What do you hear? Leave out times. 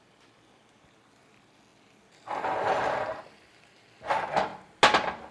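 Wooden spatula stirring and scraping sliced vegetables frying in a cast iron skillet, with sizzling and frequent light taps against the pan.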